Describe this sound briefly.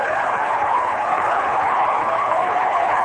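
Comedy club audience applauding steadily, with voices calling out over the clapping.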